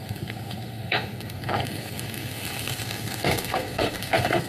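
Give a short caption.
Floured filefish pieces and sliced garlic sizzling in hot oil in a nonstick frying pan.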